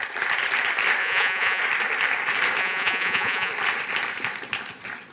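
Audience applauding, starting at once, holding full for a few seconds and then dying away near the end.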